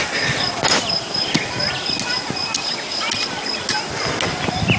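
Garden sprinkler ticking faintly, with sharp clicks coming about twice a second at a steady pace.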